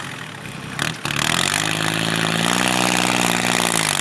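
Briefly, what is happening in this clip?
Kubota L3608 tractor's diesel engine with a loud racing exhaust pipe, revving up and falling back over and over.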